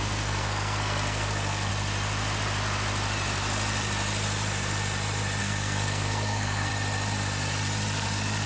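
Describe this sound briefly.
Honda CB400SF VTEC Revo's 399 cc inline-four idling steadily through its stock exhaust.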